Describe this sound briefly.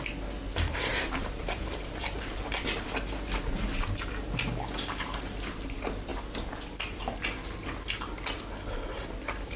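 Close-miked eating sounds: wet smacking and clicking of chewing and of fingers mixing rice with curry, many short sharp smacks one after another.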